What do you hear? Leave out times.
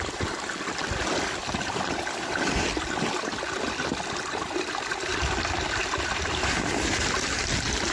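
Small stream of cold water trickling steadily.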